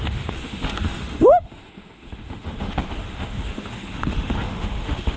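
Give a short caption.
Mountain bike riding down a dirt trail: steady tyre and wind noise with the bike clattering over bumps.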